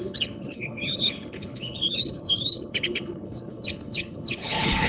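Songbird chirping: quick sharp chirps and short rising whistles, repeated over and over. A steady hiss comes in near the end.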